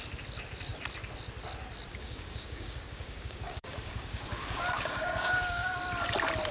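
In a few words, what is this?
rooster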